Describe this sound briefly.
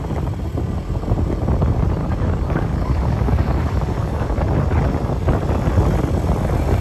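Wind buffeting the microphone of a moving ATV, loud and rumbling, with the quad's engine running underneath.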